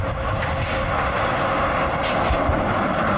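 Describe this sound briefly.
Heavy truck running, a steady engine and rolling noise.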